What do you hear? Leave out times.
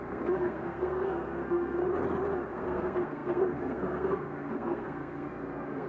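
Husqvarna Norden 901's parallel-twin engine running as the motorcycle is ridden slowly along a rough dirt track, its note wavering with the throttle.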